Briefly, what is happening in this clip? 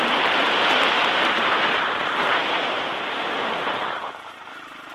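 Sherco enduro motorcycle engine running under way on a dirt trail, revving up and down with the throttle.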